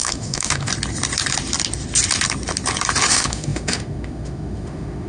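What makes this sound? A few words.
card pack wrapper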